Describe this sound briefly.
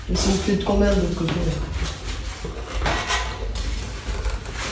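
Knocks and clatter of a metal can-type stage spotlight being handled and unscrewed from its ceiling bracket, a few separate bumps spread through, with some low muttered words between them.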